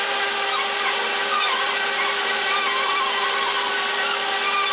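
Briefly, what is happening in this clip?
Steady multi-tone background hum, with faint squeaky scratching of a pen drawing on sketchbook paper.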